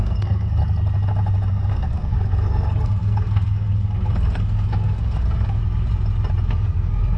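An M1 Abrams tank driving cross-country, heard from on board: a loud, steady, heavy low engine rumble with a continuous rattle and clank from its tracks.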